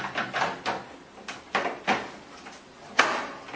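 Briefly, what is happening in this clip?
Irregular clicks, knocks and scrapes of hard plastic and metal parts being handled and fitted as the machine base is screwed on.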